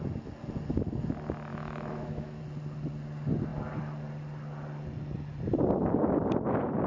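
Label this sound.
aircraft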